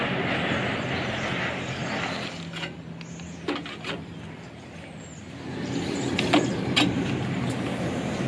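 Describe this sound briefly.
A few scattered clicks and knocks of metal parts being handled.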